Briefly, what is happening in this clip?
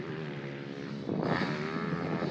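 Small minimoto pit bike engine revving up and falling back again and again under changing throttle.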